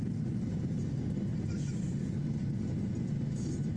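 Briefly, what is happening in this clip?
Jet engines and rushing air heard inside the cabin of a Boeing 737 airliner climbing after takeoff: a loud, steady low rumble.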